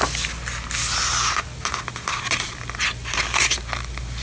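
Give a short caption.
Pages of a hardcover album photo book being turned and handled.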